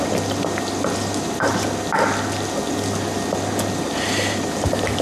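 Onion frying in oil in a pan, faintly sizzling, while a utensil stirs it and gives scattered light clicks against the pan. The onion is almost completely softened. A low steady hum runs underneath.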